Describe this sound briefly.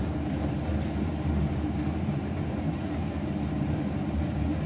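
A steady low mechanical hum runs throughout, under faint sizzling and simmering of napa cabbage and rice vermicelli in a wok.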